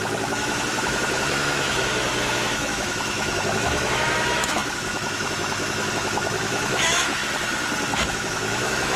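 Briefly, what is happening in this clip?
Daihatsu Hijet mini truck engine revving up and dropping back again and again as the fully loaded truck, in four-wheel-drive low, tries to crawl out of a mud hole and stays stuck.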